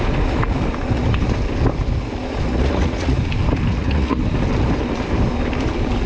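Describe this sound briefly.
Wind rushing over the microphone with a steady low rumble from a mountain bike descending a rocky downhill trail, broken by a few sharp knocks as the bike hits rocks.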